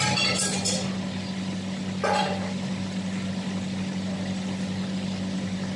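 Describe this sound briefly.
Metal tongs and spatula clattering against a wok and plates several times while chicken fries.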